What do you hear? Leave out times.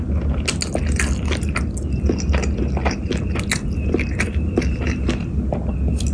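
A person eating spaghetti close to the microphone: chewing and mouth clicks throughout.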